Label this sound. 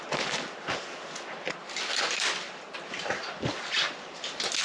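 brush rustling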